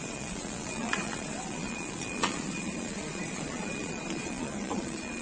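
Steady hiss and hum of seafood-tank aeration, water churning and bubbling in the baskets, with a thin steady high whine and a couple of sharp clicks, about a second and a half and two seconds in.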